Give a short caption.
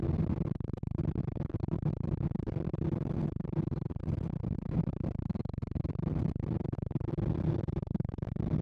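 City bus engine and road noise during the ride: a steady drone.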